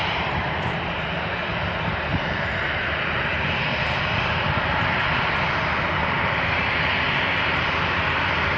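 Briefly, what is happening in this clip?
Boeing 737-800's CFM56-7B turbofan engines running as the airliner lines up and begins its takeoff roll, a steady jet rush that grows gradually louder.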